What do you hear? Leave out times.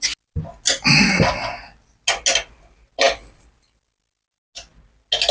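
A hand wrench clicking and tapping on metal while the bolts that hold a pressure-washer pump to its engine are tightened. The clicks are sharp and scattered, some single and some in short runs of a few.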